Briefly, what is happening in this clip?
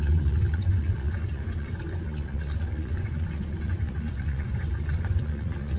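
Gasoline running out of the disconnected fuel line and old fuel filter in a steady pour, over a low steady rumble.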